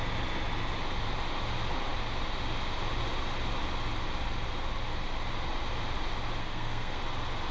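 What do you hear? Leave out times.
Robinson R22 helicopter in cruise flight, its piston engine and main rotor running steadily as heard in the cabin: a constant drone with an even low pulsing.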